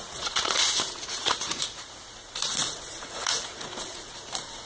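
A square sheet of origami paper rustling and crinkling as its corners are folded in to the centre crease and pressed flat with the fingers, in scattered short crackles.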